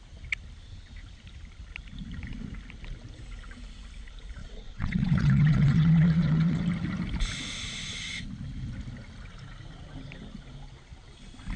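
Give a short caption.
Scuba diver breathing through a regulator underwater.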